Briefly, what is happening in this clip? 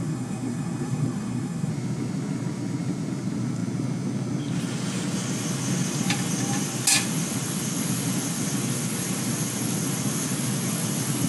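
Steady low rush of a lit Bunsen burner flame.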